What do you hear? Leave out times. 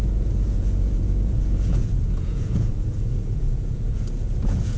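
Volkswagen Passat 2.0 TDI four-cylinder turbodiesel heard from inside the cabin, driving and accelerating on the road with a steady low engine and tyre rumble.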